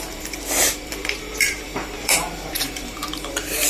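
Noodles being slurped and chewed, with several sharp clicks of metal forks against plates, the loudest a little past two seconds in.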